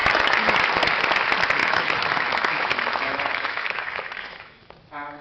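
A theatre audience applauding, a dense crackle of many hands clapping that fades out about four and a half seconds in.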